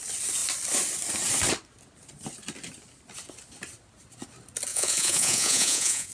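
Cardboard packaging of a Tech Deck fingerboard being torn open by hand: a long rip that ends in a sharp snap about one and a half seconds in, then quiet rustling, then a second long rip near the end with another snap.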